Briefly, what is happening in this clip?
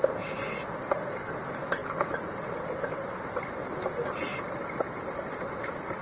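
Scuba diver breathing underwater through a regulator.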